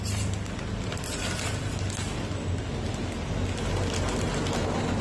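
Plastic snack pouch crinkling and crackling in irregular little clicks as fingers dig into it for cashews, over a steady low hum.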